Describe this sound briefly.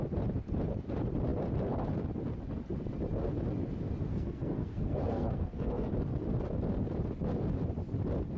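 Wind buffeting the microphone.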